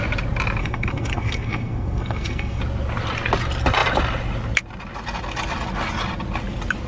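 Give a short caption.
Handling and eating fast food.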